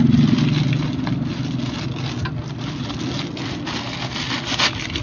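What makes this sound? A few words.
vehicle engine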